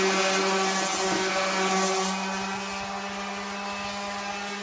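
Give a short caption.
Electric random orbital sander with 80-grit paper running steadily on a pine board: a constant motor hum with the scratch of the pad on the wood.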